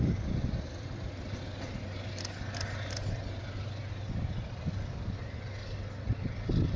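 DJ class diesel-electric locomotive running with a steady low hum as it pulls the train away into the distance, with gusts of wind buffeting the microphone at the start and again near the end.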